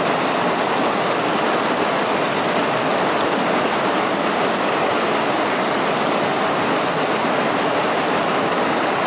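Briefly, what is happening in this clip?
Shallow, rocky river rushing steadily over stones and riffles: an even, unbroken water noise.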